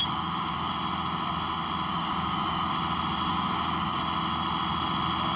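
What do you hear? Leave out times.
Location sound from fire-scene footage, cut together from several shots.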